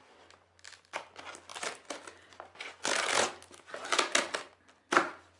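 Cardboard shipping box being ripped open along its top seam: a series of short rasping rips and scrapes, the longest about three seconds in, ending with a sharp rip near the end.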